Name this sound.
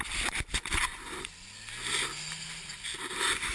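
Jeep engine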